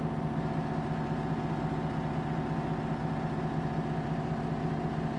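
Trailer-mounted Trane rental chiller unit running with its diesel engine: a loud, steady mechanical drone with a constant low hum.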